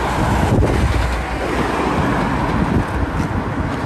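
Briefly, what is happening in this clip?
Road traffic.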